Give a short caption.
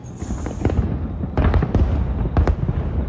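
Fireworks going off.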